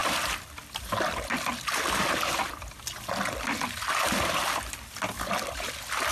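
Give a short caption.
Muddy ditch water being bailed with a plastic bucket.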